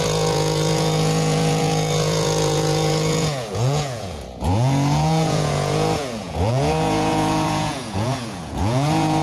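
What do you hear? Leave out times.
Power hedge trimmer running at high speed, its motor note dropping and picking up again about a dozen times as the trigger is released and squeezed between cuts through shrub growth.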